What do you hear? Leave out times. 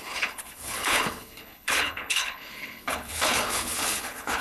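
Irregular knocks, clicks, scrapes and rustles of a person handling tools and panels while working at a gas furnace, coming in clusters with quieter gaps between.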